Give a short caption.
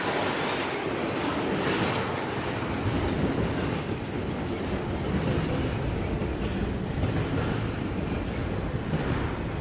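Double-stack intermodal freight train rolling past: a steady rumble and clatter of steel wheels on the rails.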